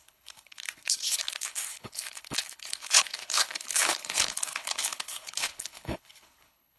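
Foil wrapper of an SP Authentic hockey card pack being torn open and crinkled by hand: dense crackling that starts about half a second in and lasts about five seconds.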